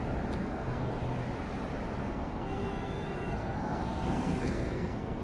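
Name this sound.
traffic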